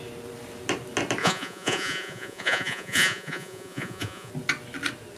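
Small steel parts of a Mossberg 500 pump-action shotgun clicking and tapping against the receiver as the shell interrupter is pressed into place, with one sharper click about three seconds in.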